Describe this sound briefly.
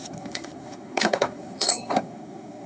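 Clinks and taps of glass jars and a metal lid, a wooden spoon scooping ground coffee, and a bag being handled on a countertop.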